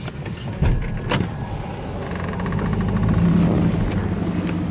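A loud clunk about a second in and a sharper click just after, as the DeLorean DMC-12's gull-wing door is opened, then a steady low vehicle hum that swells slightly.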